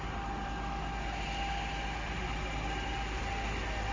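A large engine running steadily: a loud rumble and hiss with a steady high whine over it.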